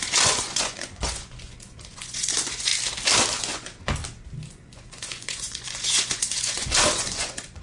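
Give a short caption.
Trading-card hobby box being opened and its foil card packs handled, with scattered knocks and cardboard rustling.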